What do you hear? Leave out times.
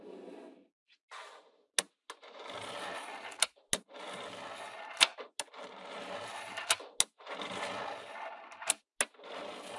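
Magnetic balls clacking together.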